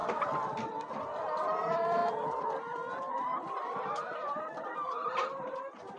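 A large flock of brown laying hens clucking and calling together, many drawn-out calls overlapping at once, with a few light clicks.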